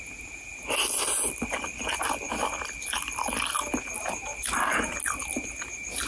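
Close-miked eating of a forkful of noodles: a louder wet burst about a second in as the noodles go into the mouth, then chewing with small irregular smacks and clicks, and a second louder burst near five seconds.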